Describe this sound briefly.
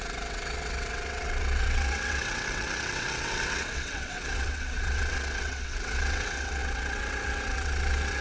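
Rental kart engine running through a lap.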